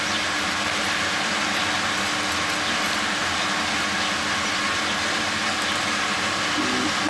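Steady background noise with a low hum throughout, and one sharp click near the end.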